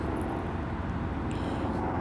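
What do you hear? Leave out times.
A steady low mechanical hum with several faint steady tones layered in it, unchanging throughout.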